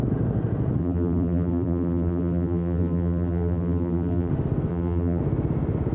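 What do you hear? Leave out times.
Motorcycle engine running steadily under way, recorded onboard the rider's own bike, with no pauses or big changes in level.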